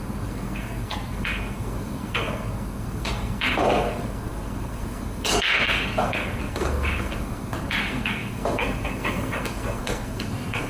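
Pool cue striking the ball with a sharp click about five seconds in, followed by a string of lighter clicks and taps, with a softer knock a couple of seconds before the shot.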